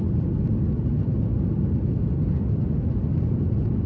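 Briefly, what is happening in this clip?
Cabin noise of a Boeing 737-800 climbing out after takeoff, heard from a window seat behind the wing: its CFM56-7B turbofan engines and the airflow make a steady, loud, low-pitched rumble.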